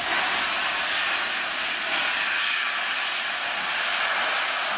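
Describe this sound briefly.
Steam hissing steadily from the standing BR Standard Class 7 Pacific locomotive 70000 Britannia, a loud even rush with no beat or pitch.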